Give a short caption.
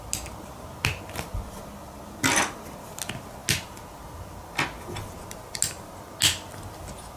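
Plastic K'nex rods and connectors clicking and snapping as they are pushed together by hand.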